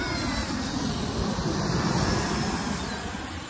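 Jet airliner passing low overhead on its landing approach. The engine noise swells to a peak about two seconds in, then fades.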